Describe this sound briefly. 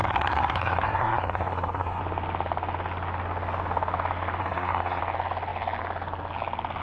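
Robinson R22 Beta II helicopter hovering just above the grass, its rotor and four-cylinder Lycoming piston engine running steadily with a strong deep hum.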